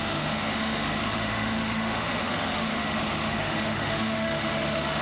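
A loaded light truck's diesel engine running steadily at low speed as the truck crawls through mud, its low hum even throughout.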